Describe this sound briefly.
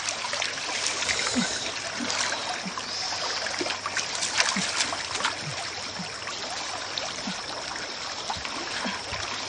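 Wet mud and water being dug and scooped by hand and with a stick in a shallow stream.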